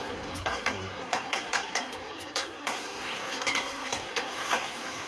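Metal spatula stirring chicken pieces in a stainless-steel pot, scraping and clinking irregularly against the sides, over a steady sizzle of the oil frying.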